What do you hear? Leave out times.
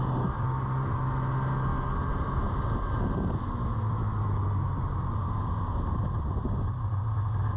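Snowmobile engine running under way, its pitch dipping and climbing again several times as the throttle is eased and reopened.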